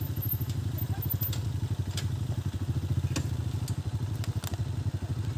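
Motorcycle engine running under way with a rapid, even pulse, with sharp knocks and rattles scattered through. It cuts off abruptly near the end.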